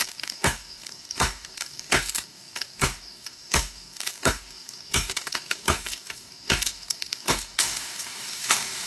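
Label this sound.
machete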